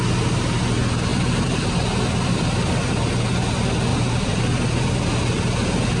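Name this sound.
airplane engine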